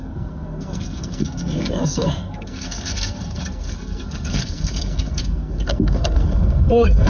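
Car engine heard from inside the cabin, running with a steady low hum, then growing louder with a deeper rumble over the last couple of seconds as the car pulls away.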